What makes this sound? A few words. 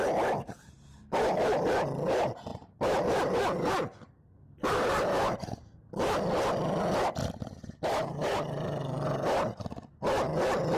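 dog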